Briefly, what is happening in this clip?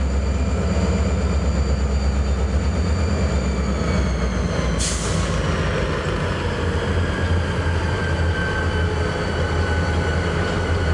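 Diesel-electric freight locomotive pulling a train past at slow speed: a deep, steady engine rumble with a high, wavering squeal of wheels in the yard trackwork.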